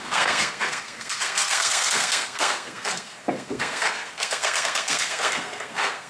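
Intermittent rustling and scuffing in short, irregular bursts, the sound of a child moving about and handling a basket while hunting for eggs.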